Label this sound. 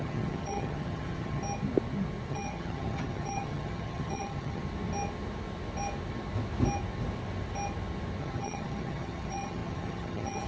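patient monitor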